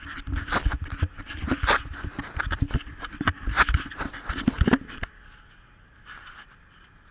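Clattering and knocking from a furrow press rolling over freshly ploughed soil, heard through an action camera fixed to it, over a steady tractor engine hum. The knocking stops about four and a half seconds in, leaving faint rustling.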